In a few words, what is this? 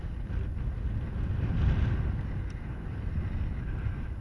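wind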